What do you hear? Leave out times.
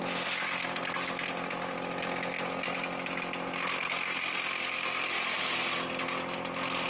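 Engine running steadily to drive a wood chipper, with harsher grinding noise that comes and goes as branches are fed into the cutter.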